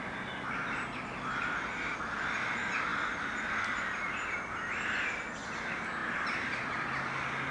Rathgannon, Warrenpoint, Newry, UK - Rathgannon Competing Crow Colonies
Recorded with a Roland R-26 and a pair of DPA 4060s
26 May 2018, ~20:00